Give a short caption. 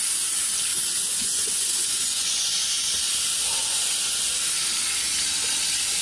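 Kitchen faucet running steadily into a stainless steel sink, the stream splashing over bass fillets being rinsed by hand under it.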